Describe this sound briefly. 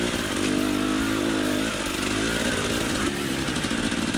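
KTM XC-W enduro dirt bike engine revving up and down over and over as it is ridden over rough ground.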